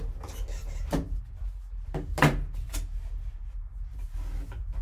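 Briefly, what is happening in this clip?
A plastic-wrapped cardboard trading-card box being unwrapped and opened by gloved hands: irregular rustling and scraping of the wrap and cardboard, with scattered sharp taps and knocks. A steady low hum sits underneath.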